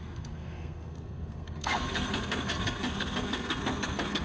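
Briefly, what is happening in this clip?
Feishen FA-D300 ATV engine running unevenly, with a rapid, regular ticking over the engine note.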